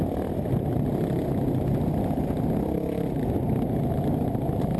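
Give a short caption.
Dirt bike engine running continuously under race throttle, its pitch rising and falling as the throttle opens and closes.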